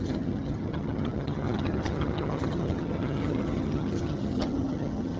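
Ride-on miniature railway train rolling along the track, pulled by a small electric locomotive worked from a hand-held controller. A steady low rumble and hum that steps up in pitch about halfway through, with scattered sharp clicks from the wheels and cars.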